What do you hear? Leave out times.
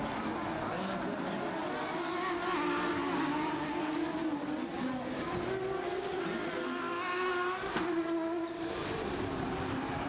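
Autocross racing cars' engines revving hard as they race around the circuit, the engine notes rising and falling through acceleration and gear changes.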